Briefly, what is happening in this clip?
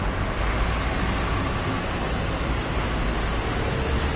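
Steady low rumble and hiss of distant traffic, with no single event standing out.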